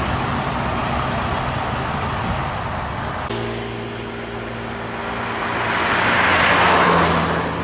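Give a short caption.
Diesel bus engines running as buses drive past, with tyre and road noise.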